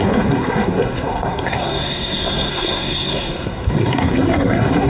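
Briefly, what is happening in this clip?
Scuba diver's regulator breathing underwater.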